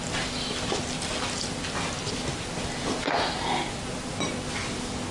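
A few light clinks and knocks of tableware being handled, the sharpest about three seconds in, with another a second later, over quiet room tone.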